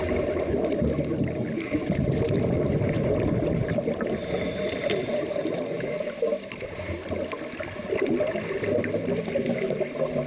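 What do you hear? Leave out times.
Muffled underwater sound through a camera housing: a steady low rumble of moving water.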